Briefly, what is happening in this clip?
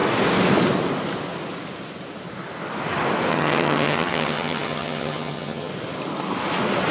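Ocean surf: waves breaking and washing in.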